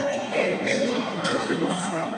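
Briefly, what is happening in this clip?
Basketball game sounds in a large echoing gym: the ball bouncing on the hardwood floor, a few short high squeaks, and players calling out indistinctly.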